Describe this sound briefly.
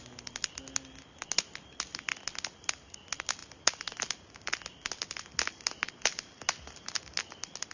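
Wood campfire crackling, with a dense, irregular run of sharp pops and cracks as the burning wood throws sparks.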